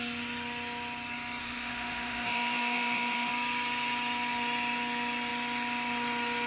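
Portable in-situ crankshaft grinding machine running on a crankpin, grinding it in place: a steady motor whine over a hiss. The hiss grows louder about two and a half seconds in, and the whine rises slightly in pitch near the end.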